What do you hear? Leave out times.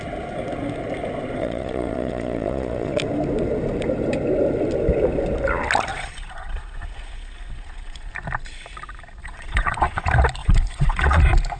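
Underwater rush of water past a GoPro dive housing, with the steady hum of a diver's electric underwater scooter, growing louder as the diver rises.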